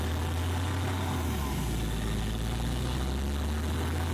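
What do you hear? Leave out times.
Truck-mounted borewell drilling rig running while drilling.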